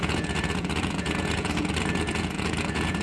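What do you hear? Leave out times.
Rock bouncer race buggy engine running steadily and loudly.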